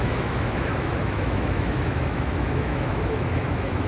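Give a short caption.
Steady low hum of city background noise, a constant rumble with no distinct events.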